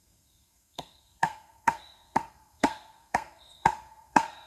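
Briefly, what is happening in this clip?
Axe chopping at a standing pine tree.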